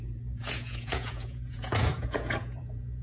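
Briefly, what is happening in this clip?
Board game pieces being handled and set down on a table: a series of short knocks and rustles of cardboard, paper and plastic, about half a dozen of them, over a low steady hum.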